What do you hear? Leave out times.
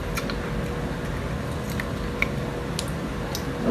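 Small plastic Yakult bottle handled and drunk from.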